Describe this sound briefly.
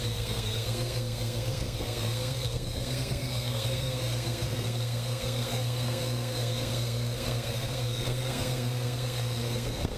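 Electric motors and propellers of a multirotor drone in flight, heard up close from the GoPro hanging beneath it: a steady buzzing whine whose pitch wavers slightly as the drone manoeuvres.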